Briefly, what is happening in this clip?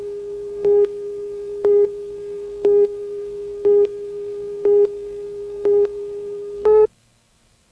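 Videotape slate countdown beeps.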